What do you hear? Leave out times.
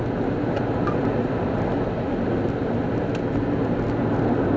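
Steady road and engine noise inside a car's cabin at freeway speed.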